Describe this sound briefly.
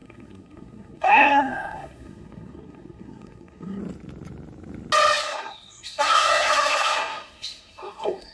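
Kittens meowing: a string of separate meows with pauses between, most short and falling in pitch.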